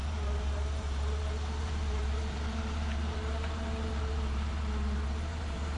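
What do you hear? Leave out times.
Heavy-equipment diesel engines running steadily, chiefly a Cat 320GC hydraulic excavator working under load as it digs and swings to load a dump truck, with the engine note shifting slightly.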